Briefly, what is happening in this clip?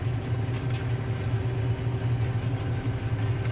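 Deutz-Fahr Agrotron 180.7 tractor's six-cylinder diesel running steadily under load while powering a 4.3 m flail mulcher, heard from inside the cab as an unbroken low drone with a steady whine above it.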